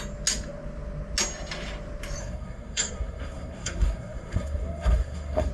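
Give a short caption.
Scattered metallic clinks and knocks on a steel rebar mesh, with a couple of dull thumps.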